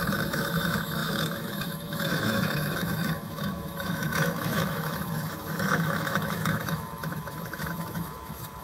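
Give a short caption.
Husqvarna Automower robotic lawnmower running as it drives across the grass.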